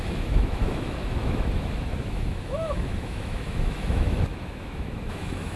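Wind rumbling on the microphone over the wash of ocean waves and surf, in uneven gusts. A brief rising-then-falling tone sounds about halfway.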